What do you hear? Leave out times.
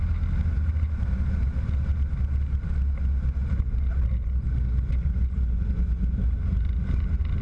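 Christen Eagle biplane's piston engine and propeller running steadily while the plane taxis, a constant low-pitched drone.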